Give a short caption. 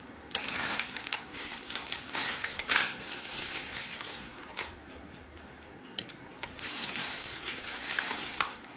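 Clear plastic packaging bag crinkling in irregular bursts as a toy AUG gun is unwrapped and handled by hand.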